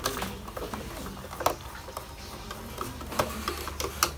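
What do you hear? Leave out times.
Irregular light clicks and ticks of a screwdriver turning a screw out of a plastic receipt-printer casing, over a low room hum.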